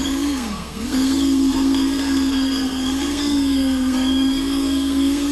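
A motor running steadily, its pitch dipping sharply for a moment about half a second in, as if briefly loaded, then recovering; it drops away near the end.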